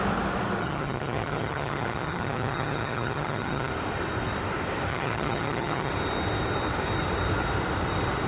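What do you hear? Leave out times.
McDonnell Douglas MD-11F trijet's jet engines.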